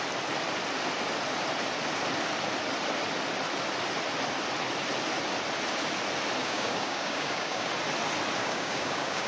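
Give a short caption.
River water pouring over the edge of a low concrete sill and churning as white water between logs: a steady rushing.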